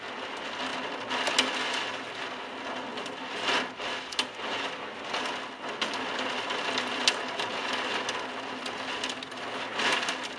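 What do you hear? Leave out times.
Heavy thunderstorm downpour: dense rain pouring and pattering, with many close drop impacts.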